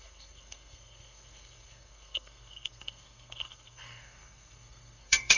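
Petrol-charged firework mortar fired by a spark plug: two sharp bangs in quick succession near the end as the rapidly burning petrol vapour launches a can, after a few faint clicks.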